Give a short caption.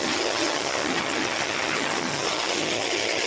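Steady, even rush of a waterfall pouring down a rock face.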